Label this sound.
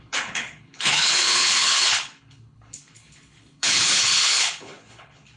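drill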